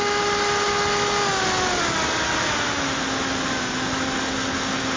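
Finwing Penguin RC plane's brushless electric motor and propeller whining steadily, over heavy wind rush, as heard from the onboard camera. About two seconds in, the pitch glides down and then holds lower as the motor slows.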